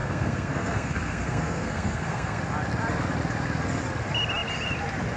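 Steady low rumble of the Speed Runner 3 high-speed ferry's engines, heard from on deck, with voices in the background. A brief high tone sounds about four seconds in.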